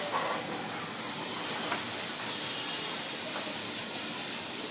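Food frying in a hot pan: a steady, high sizzling hiss that starts suddenly, with a few faint ticks.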